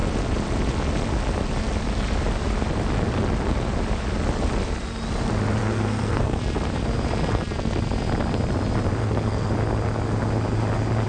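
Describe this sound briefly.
Quadcopter drone's motors and propellers humming steadily, picked up by the drone's own camera microphone along with rushing wind noise; the hum's pitch shifts a few times as the drone manoeuvres.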